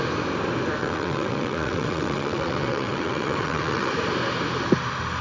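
Steady jet noise from an Airbus A320neo's engines as it rolls out on the runway after landing, with one short sharp click near the end.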